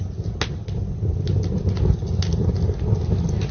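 Wood fire crackling, with scattered sharp irregular pops over a low steady rumble.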